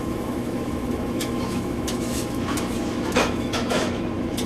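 Metal spatula scraping and clicking on a steel flat-top griddle as machacado filling is scooped onto a tortilla: a few short scrapes and clicks, the loudest a little past three seconds in and again around four seconds, over a steady hum.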